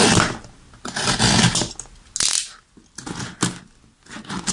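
Yellow snap-off box cutter at work on a taped cardboard parcel: ratcheting clicks of the blade and scraping strokes as it is drawn through the packing tape. A single sharp click about two and a half seconds in, then a few lighter clicks.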